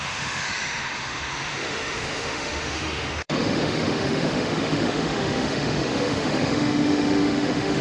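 A rail maintenance vehicle's engine runs steadily as it approaches through the yard. After an abrupt cut about three and a half seconds in, a louder steady drone of trains standing at a station platform follows, with a brief held tone near the end.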